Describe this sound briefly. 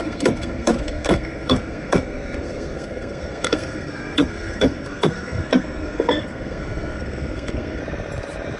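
A metal pipe hammering an oyster shell against a wooden boat deck to crack it open.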